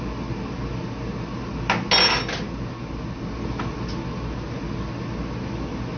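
A metal spoon clanks once against the cooking pot with a brief ring, about two seconds in, over a steady low hum in the room; a faint click follows a little later.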